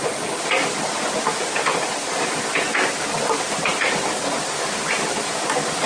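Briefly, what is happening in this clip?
AEG Lavamat L88489FL front-loading washing machine tumbling a load, heard as soft, irregular clicks and taps, about a dozen and some in quick pairs, as the laundry turns in the drum. A faint steady hum lies under them.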